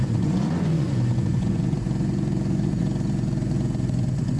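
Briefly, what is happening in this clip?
1965 Honda CB160's air-cooled parallel-twin engine running at idle.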